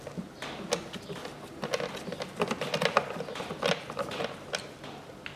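Irregular small clicks and taps of hand work on the plastic air filter housing, as the self-tapping screws of its cover are turned in.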